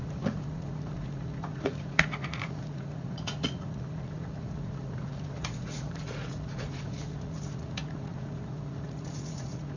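A few scattered light clicks and clinks of kitchen pots and utensils, the sharpest about two seconds in, over a steady low hum.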